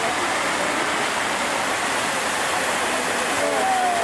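Fountain jets and a stone cascade splashing into a pool: a steady, even rush of falling and spraying water.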